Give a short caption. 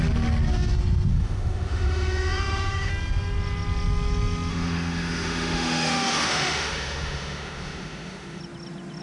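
SAB Kraken 580 electric RC helicopter in flight.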